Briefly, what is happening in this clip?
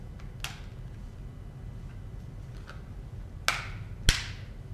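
Plastic back cover of a Samsung Galaxy S2 LTE being pressed back onto the phone, clicking into place.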